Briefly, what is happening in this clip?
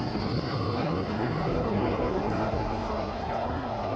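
F-15E Strike Eagle's twin jet engines on landing approach.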